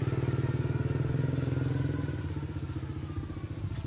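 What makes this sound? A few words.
engine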